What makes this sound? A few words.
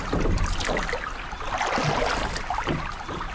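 water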